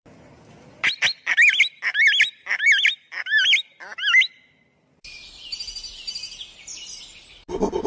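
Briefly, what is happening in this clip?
A run of different animal calls, one after another. First comes a rapid, evenly repeated call.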